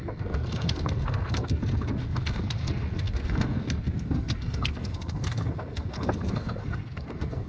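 Strong wind buffeting the microphone, with a rapid, irregular clicking and tapping layered over it.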